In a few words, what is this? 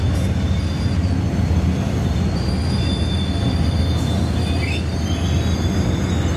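train wheels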